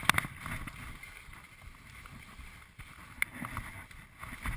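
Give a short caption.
Skis sliding and scraping over snow.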